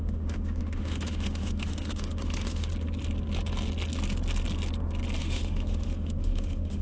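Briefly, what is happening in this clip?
Plastic food packets being handled and opened, heard as scattered rustling and light clicking. Underneath runs a steady low hum with a faint constant tone.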